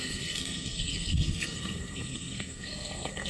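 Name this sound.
knock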